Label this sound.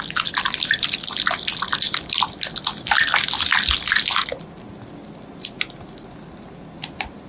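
food mixing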